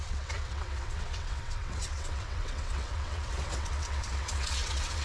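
A steady low mechanical rumble that pulses evenly several times a second, like a large engine running, with scattered light clicks and rustles of debris underfoot.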